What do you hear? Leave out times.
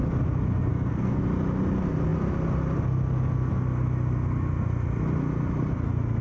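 Bajaj Dominar 400's single-cylinder engine running under way, heard from the rider's seat, its pitch rising and falling several times with the throttle.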